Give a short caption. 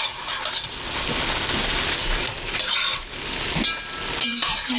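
A spoon stirring and tossing cooked rotini pasta and chicken in an enamelled pot, with irregular knocks and scrapes of the spoon against the pot over a steady hiss.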